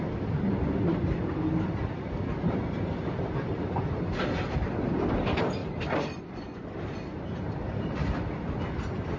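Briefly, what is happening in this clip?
Freight train of BCNA covered wagons rolling slowly past, the wheels clattering in a clickety-clack over the rail joints.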